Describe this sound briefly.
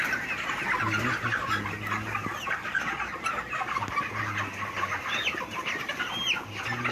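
A large flock of day-28 broiler chickens calling continuously, a dense chatter of many overlapping cheeps and clucks.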